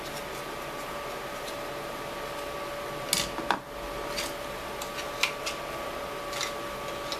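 Light clicks and taps of hard resin model parts being handled and set down on a tabletop, a handful scattered through, the loudest about three and a half seconds in, over a steady faint hiss and hum.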